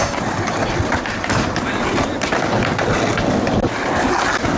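Skateboard wheels rolling over rough asphalt, broken by a series of sharp wooden clacks of boards popping and landing.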